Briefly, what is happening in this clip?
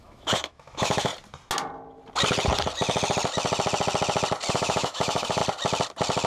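Airsoft rifle firing on full auto.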